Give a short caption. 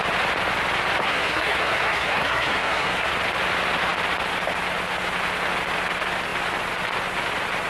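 Steady hiss with scattered crackles and pops over a low hum: the surface noise of a worn old film soundtrack.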